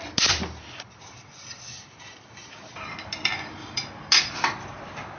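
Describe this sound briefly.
Workshop handling noises: rubbing and scraping with many scattered clicks and knocks.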